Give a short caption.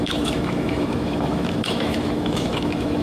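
Close-miked eating sounds of fettuccine alfredo: chewing with a few sharp wet mouth clicks and smacks.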